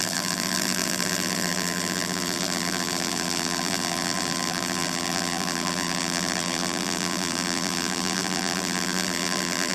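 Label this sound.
diesel engine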